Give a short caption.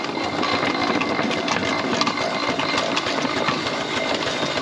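4-inch scale Foster steam traction engine running and driving under steam, a continuous mechanical clatter with its iron wheels rolling over gravel.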